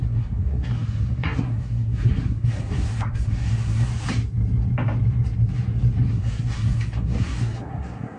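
Long thin wooden rolling pin rolling dough out on a large wooden board: a steady low rumble with scattered knocks of the pin against the board, fading out near the end.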